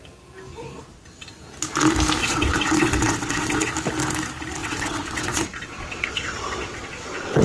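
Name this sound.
pouring water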